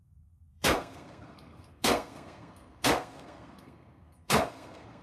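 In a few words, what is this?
pistol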